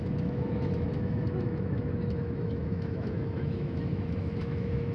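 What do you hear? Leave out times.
Steady jet airliner cabin noise on approach to land: the rush of the engines and airflow heard inside the cabin, with a steady hum held at one pitch.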